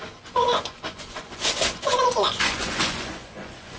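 White tissue paper rustling as a parcel of clothes is unwrapped, with a few brief, quiet vocal sounds in between.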